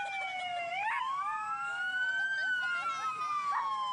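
Fire truck siren on a slow wail: falling at first, rising from about a second in to a peak halfway through, then falling again. A small Yorkie-type dog howls along with it, with short sharp calls about a second in and near the end.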